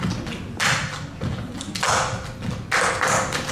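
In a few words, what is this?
hand clapping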